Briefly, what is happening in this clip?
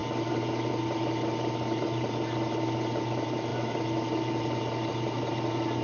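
Electric motor of a Puritan three-needle industrial sewing machine humming steadily while the machine stands idle and is not stitching.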